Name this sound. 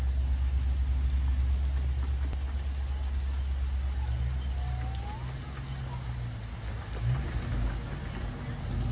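crossing bell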